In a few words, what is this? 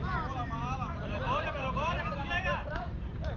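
softball bat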